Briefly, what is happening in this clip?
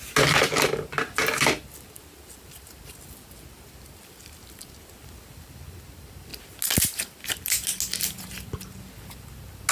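Hands handling glossy slime and plastic toy cases: a series of sharp plastic clicks and taps, and short wet crackling squelches as the slime is pressed and pulled, separated by quiet gaps.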